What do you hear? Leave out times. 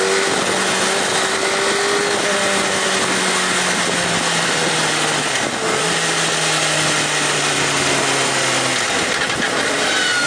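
Sport bike engine under way, its pitch rising and falling with the throttle over steady wind rush; it revs hardest.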